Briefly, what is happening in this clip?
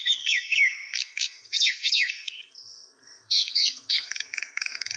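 Small birds chirping.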